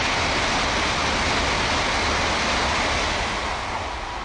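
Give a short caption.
A Tokaido Shinkansen train passing through the station at high speed.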